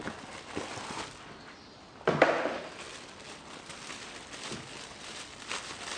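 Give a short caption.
Clear plastic wrapping crinkling and rustling as a new panel air filter is handled and unwrapped by hand.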